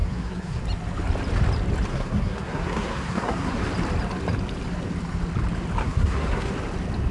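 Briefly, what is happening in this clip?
Boat engine idling steadily, with wind on the microphone and the wash of choppy sea water.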